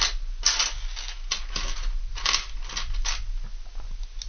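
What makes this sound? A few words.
LEGO bricks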